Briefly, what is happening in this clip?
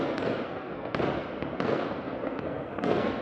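New Year fireworks and firecrackers going off from many places across a city at once: a dense, unbroken run of overlapping bangs and crackles.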